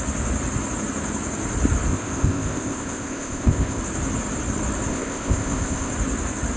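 Steady background noise: a low rumble and hiss with a constant high-pitched whine.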